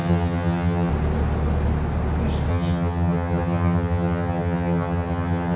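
Outdoor background: a steady low rumble with short, faint high-pitched chirps repeating about once a second.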